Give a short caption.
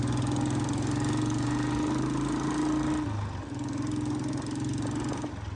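Royal Enfield Bullet Standard 350's single-cylinder engine running on the move through a long Punjab-style free-flow silencer and C-bend pipe: a loud, rapid, even exhaust beat.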